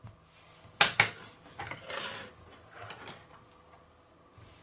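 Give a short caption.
Plastic K'nex rods and connectors clicking together by hand, with pieces tapping and sliding on a wooden tabletop. About half a dozen sharp clicks are spread among quieter rubbing and scraping.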